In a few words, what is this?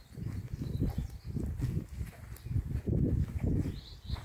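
footsteps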